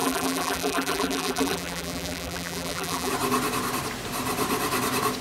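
Pencil shading on drawing paper: faint, quick back-and-forth scratching strokes, about four a second, that ease off for about a second partway through and then resume.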